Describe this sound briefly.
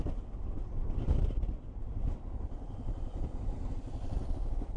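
Royal Enfield Himalayan's single-cylinder engine running steadily as the motorcycle is ridden.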